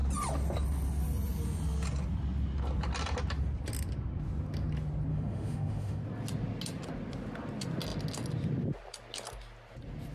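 Socket wrench tightening wheel lug nuts: scattered metallic clicks and knocks of the ratchet and socket on the nuts, over a steady low hum that drops away suddenly about eight and a half seconds in.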